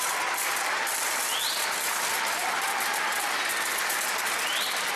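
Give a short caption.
A large audience applauding: dense, even clapping at a steady level.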